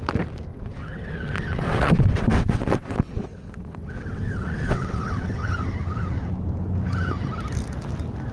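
Spinning reel being cranked against a hooked smallmouth bass, its whir rising and falling, over a steady low hum, with a few knocks and clicks from handling in the boat.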